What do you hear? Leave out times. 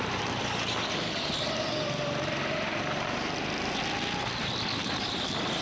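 Go-kart motor heard onboard while racing on an indoor track: a whine that slowly rises and falls in pitch as the kart speeds up and slows, over a constant noisy rumble.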